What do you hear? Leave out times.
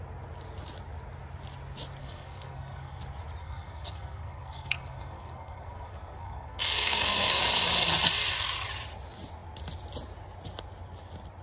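Saker 4-inch cordless mini electric chainsaw whining as it cuts through small pine saplings at the base, in three bursts that start and stop abruptly.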